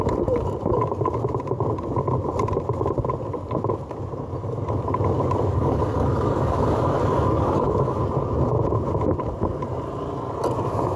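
Motor scooter running on the move, a steady muffled rumble with a faint thin whine, with wind and scattered clicks and rustles of the phone being handled.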